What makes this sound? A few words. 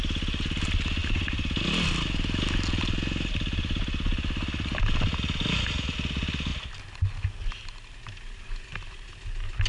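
dirt bike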